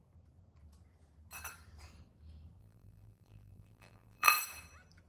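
Metal cutlery clinking against a ceramic plate, twice: a light clink about one and a half seconds in and a louder, ringing clink near the end.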